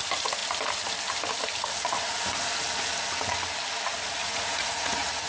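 Wet ground mustard spice paste sizzling steadily as it hits hot oil in a steel kadhai, with scattered clicks and scrapes of a steel slotted spoon against the steel jar.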